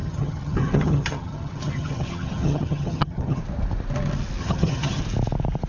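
Twin Suzuki outboard motors running low on a fishing boat, a steady low rumble, with scattered knocks and a quick run of clicks about five and a half seconds in.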